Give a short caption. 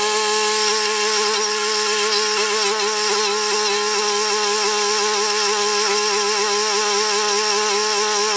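Toro walk-behind stump grinder's small gasoline engine running at full speed while its cutting wheel is swept across a stump, the pitch wavering slightly under load.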